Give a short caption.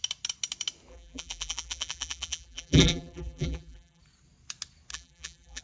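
Craftsman half-inch-drive swivel-head ratchet worked back and forth: repeated runs of quick, fine pawl clicks in short bursts. A few louder knocks of metal being handled fall in between.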